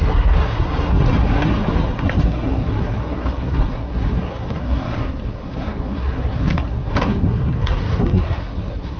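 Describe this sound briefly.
Bicycle rolling over paving slabs: a steady low rumble from tyres and wind on the microphone, with scattered knocks and rattles as the wheels cross the joints.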